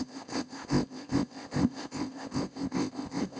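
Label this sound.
hand saw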